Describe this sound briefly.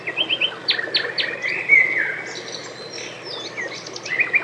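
Songbirds singing continuously: varied chirps, whistled phrases and quick rattling trills, one after another, over a faint steady hiss.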